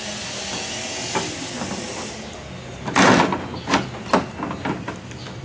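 Sheet-metal top cover of a Sharp window-type air conditioner being fitted onto the unit's casing: a loud metal clank about three seconds in as it comes down, followed by several lighter knocks as it is shifted into place.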